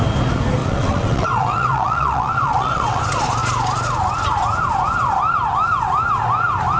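Emergency vehicle siren in a fast yelp, its pitch sweeping up and down about three times a second. It cuts in about one and a half seconds in, over a low rumble.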